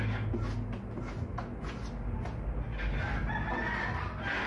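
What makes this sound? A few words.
rooster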